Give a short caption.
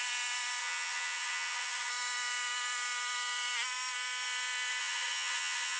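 Hydraulic lifting rig on a container delivery truck whining steadily as it lowers a loaded portable storage container to the ground.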